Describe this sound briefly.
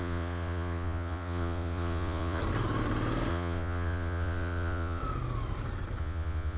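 Motorcycle on the move.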